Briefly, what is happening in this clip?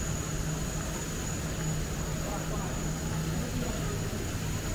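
Steady indoor ambience.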